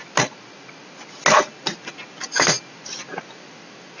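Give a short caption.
A stylus tapping and clicking on a writing tablet: about eight short, sharp taps at uneven intervals.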